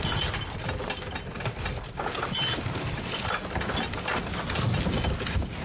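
Irregular mechanical rattling and clattering: many small knocks and clicks over a low rumble.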